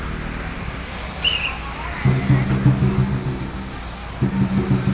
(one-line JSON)
{"title": "Lixin Rd., Yilan City 中正里 - Festival", "date": "2014-07-26 20:33:00", "description": "Road corner, Festival, Traffic Sound\nSony PCM D50+ Soundman OKM II", "latitude": "24.76", "longitude": "121.75", "altitude": "18", "timezone": "Asia/Taipei"}